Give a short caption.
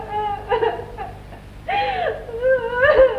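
A woman crying aloud in high, wavering wails broken by short pauses, an exaggerated, put-on cry.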